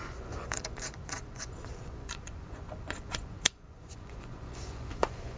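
Brass hose quick-connect fittings being handled on a faucet: faint scattered metallic clicks and scraping. There is a sharper click about three and a half seconds in and another near the end.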